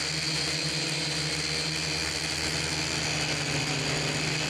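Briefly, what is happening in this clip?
Syma X1 quadcopter's four small electric motors and propellers whining steadily in flight, heard close up from a camera mounted on the airframe, with the pitch drifting up and down a little as the motor speeds change.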